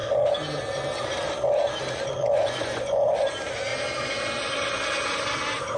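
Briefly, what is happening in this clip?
Electric gear motors of a Huina 1:12-scale RC excavator whirring in short stop-start bursts as the boom and bucket are jogged.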